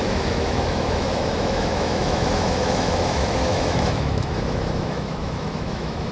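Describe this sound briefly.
Motorcycle engine running and road noise while riding, a steady drone.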